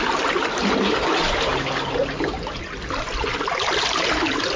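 Seawater trickling and lapping among the rocks of a narrow gully: a steady wash with many small splashes.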